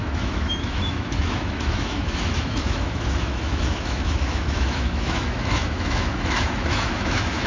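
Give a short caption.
Intermodal freight train of double-stack container well cars and trailer cars rolling past: a steady rumble of steel wheels on rail.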